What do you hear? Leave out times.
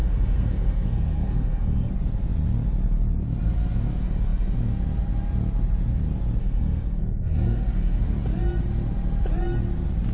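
A steady low rumble.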